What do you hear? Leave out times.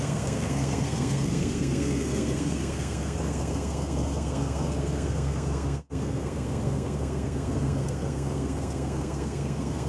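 Preet 949 combine harvester running steadily, its four-cylinder engine humming under load with the cutter and threshing gear working.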